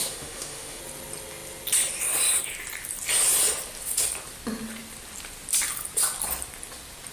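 Close-miked eating sounds: wet chewing and mouth smacking on beef rib meat and a large bakso meatball. They come in several loud bursts, about two seconds in, around three and a half seconds, and again about six seconds in.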